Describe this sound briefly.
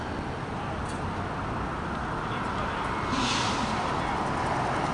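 Road traffic noise.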